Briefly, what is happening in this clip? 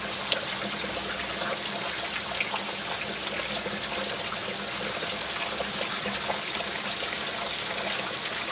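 Running water splashing steadily, a continuous rush with no pauses.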